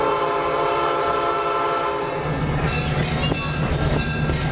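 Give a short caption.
Diesel locomotive's multi-tone air horn sounding long, long, short, long, the grade-crossing signal, heard from a coach of the moving train. Underneath, the coach rumbles steadily with a regular clickety-clack of wheels over rail joints.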